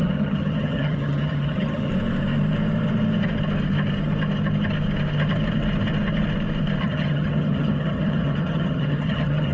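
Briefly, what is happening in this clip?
Can-Am Maverick X3 side-by-side's turbocharged three-cylinder engine running hard as it drives across sand dunes, its pitch holding steady with small rises and dips, under a steady rush of noise from wind and driving.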